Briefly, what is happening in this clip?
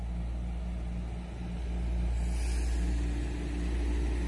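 Tamping Express track-tamping machine rolling past close by, its diesel engine running with a heavy low rumble.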